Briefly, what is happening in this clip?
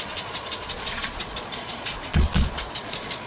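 Spice shaker shaken over raw pork, seasoning it: a light, rapid ticking of the rub.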